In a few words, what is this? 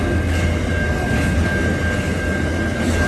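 freight train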